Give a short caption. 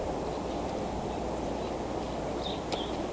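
Bald eagle shifting about on its stick nest: a few faint sharp clicks of its feet on the sticks, over a steady low outdoor rushing noise, with several short high chirps scattered through.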